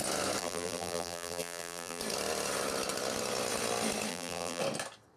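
Gas two-stroke chainsaw pull-started: the engine catches within half a second and runs loudly for about five seconds, its pitch rising and falling as it revs, then cuts off suddenly.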